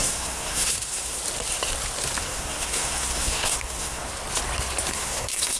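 Twigs and branches of a dense rhododendron thicket rustling and snapping as people push through it, with steps on leaf litter: a run of irregular sharp cracks and clicks over a steady rustle.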